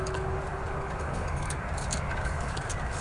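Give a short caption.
Dassault Falcon 900EX business jet landing, its turbofan engines a steady low rumble heard from a distance.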